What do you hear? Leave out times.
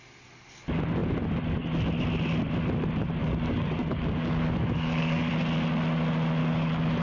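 Fuel tanker truck's engine running steadily as it drives through flood water, over a constant rushing noise.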